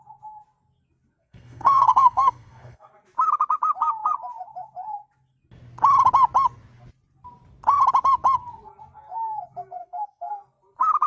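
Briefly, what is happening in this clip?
Zebra dove (perkutut) singing: six phrases of quick, staccato cooing notes, each trailing off into a lower, softer run of notes, with short pauses between phrases.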